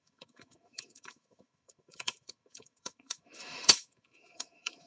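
Small plastic clicks and taps as the print-head carriage assembly of an Epson PictureMate printer is worked loose from its guide by hand. About four seconds in, a brief scrape ends in one sharp, loud snap.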